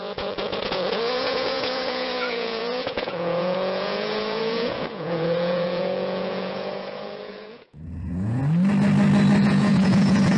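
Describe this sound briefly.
Turbocharged flat-four engines of Subaru Impreza WRX/STI sedans revving hard in three separate clips. Revs are held at a steady, choppy pitch on a two-step launch limiter, and in the last clip they rise and fall repeatedly.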